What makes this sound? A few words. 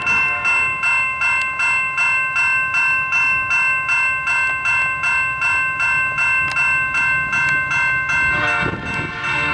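crossing bell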